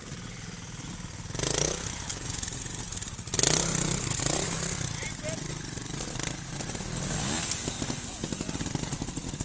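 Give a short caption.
Trials motorcycle engine running and blipping in short bursts as the rider hops the bike up onto a large rock, with several sharp knocks of the tyres and frame striking the rock.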